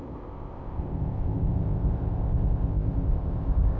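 A low, noisy rumble that swells steadily louder.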